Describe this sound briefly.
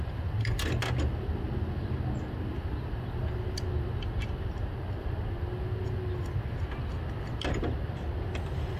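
A few faint clicks and knocks over a steady low hum.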